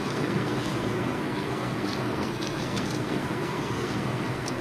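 Steady low rushing hum in the background, with a few faint light clicks as cooked pasta is scooped out of a nonstick pan with a spoon.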